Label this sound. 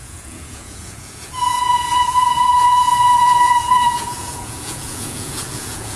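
steam locomotive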